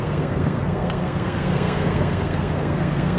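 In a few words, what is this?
ship engine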